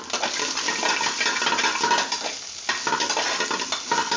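A large metal spoon stirring and scraping around a metal frying pan, with many clicks and scrapes over the sizzle of spinach and paneer cubes frying in oil. There is a brief pause in the stirring about three seconds in.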